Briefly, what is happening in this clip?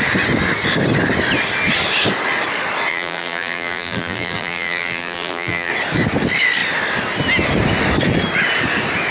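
Several wild birds calling and singing at once, many short chirps and trills overlapping, with scattered louder, lower calls.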